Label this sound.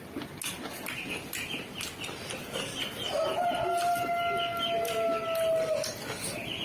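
rooster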